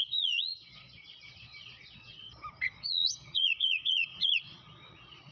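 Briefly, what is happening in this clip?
Oriental magpie-robin singing loudly.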